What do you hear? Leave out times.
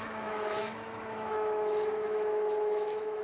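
Handheld immersion blender running steadily in a bowl, emulsifying melted oils and butters with warm goat's milk poured in as it blends to make lotion.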